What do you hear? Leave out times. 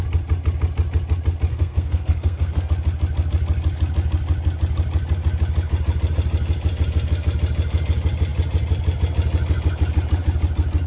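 1971 BMW R75/5's air-cooled flat-twin engine idling steadily.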